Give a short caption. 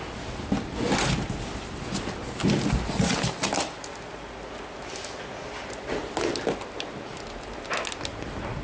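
Packing tape and a paper shipping label on a cardboard box being slit with a blade, with cardboard and plastic being handled: irregular short scraping, tearing and knocking sounds.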